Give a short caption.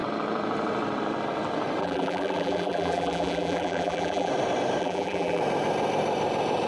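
Simulated diesel engine sound from the sound modules of 1:14-scale RC model trucks.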